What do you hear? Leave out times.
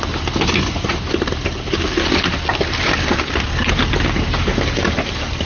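Range Rover Sport's engine running steadily at low revs as the SUV crawls over loose rocks, with scattered crunches and knocks of stones under the tyres.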